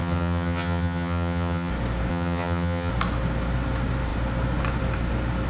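A handful of light, irregular clicks and taps as the outboard water pump housing is wiggled loose and slid up the driveshaft off the lower unit, over a steady low hum.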